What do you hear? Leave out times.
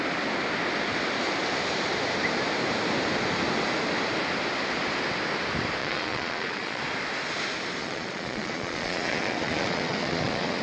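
Surf breaking and washing up a sandy beach: a steady, even rushing of waves.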